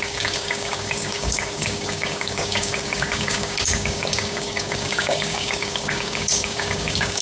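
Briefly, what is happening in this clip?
Battered banana slices frying in shallow oil in a nonstick pan: a faint, steady sizzle with scattered small pops and ticks, over a faint steady hum.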